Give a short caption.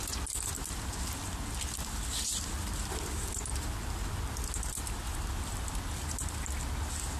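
Scattered soft scratches and clicks of hands wrapping and tying a thin cord around a tree trunk.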